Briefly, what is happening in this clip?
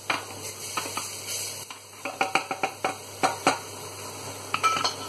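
Kitchen utensils knocking, tapping and scraping against a stainless steel saucepan as minced garlic is scraped from a garlic press and stirred into oil. Clusters of sharp clicks come over a steady low hiss.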